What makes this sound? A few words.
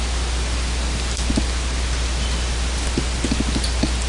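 MIDI controller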